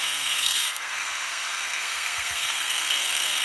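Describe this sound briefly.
Corded angle grinder running continuously, its abrasive disc cutting through the steel wires of a welded-wire hog panel with a steady whine.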